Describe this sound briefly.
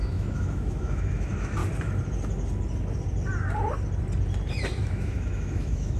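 Birds calling over a steady low background rumble.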